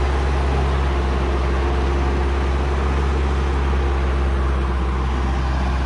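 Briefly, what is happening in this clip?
Hoa Mai log truck's diesel engine running at low, steady revs as the loaded truck creeps along a muddy mountain track.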